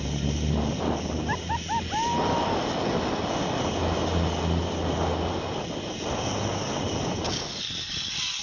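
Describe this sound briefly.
Wind rushing past and a zip-line trolley running down the steel cable.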